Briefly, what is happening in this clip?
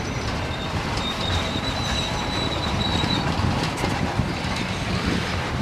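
Freight train of tank cars rolling past at a level crossing: a steady rumble and clatter of steel wheels on the rails.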